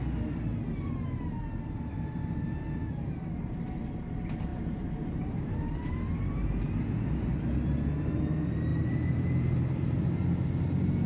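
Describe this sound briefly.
Interior of a MAN 18.220 single-deck diesel bus on the move: steady engine rumble under a drivetrain whine that rises and falls in pitch with road speed.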